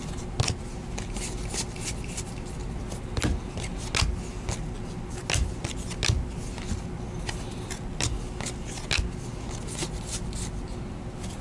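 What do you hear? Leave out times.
Donruss basketball trading cards being flipped through by hand, one card at a time.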